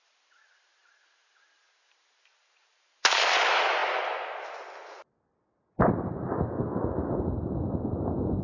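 .308 hunting rifle shot about three seconds in, its echo fading over about two seconds before it cuts off. A little later a sudden loud, steady rumbling noise starts and runs on, heaviest in the low end.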